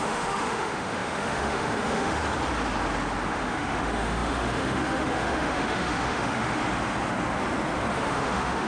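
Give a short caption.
Ambulance sirens in traffic.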